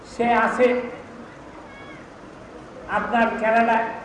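A man's voice speaking into a microphone in two short phrases, with a pause of about two seconds between them.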